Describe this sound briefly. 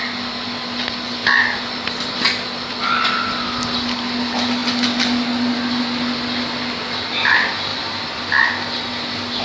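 Short squeaky calls of a small animal, several of them at irregular intervals, over a steady low hum.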